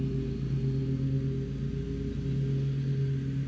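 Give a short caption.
Exmark stand-on mower's engine running steadily with the blades engaged, cutting grass.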